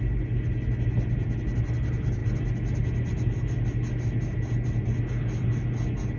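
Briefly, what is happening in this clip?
Colored pencil scratching on paper as it shades, over a steady low hum and hiss.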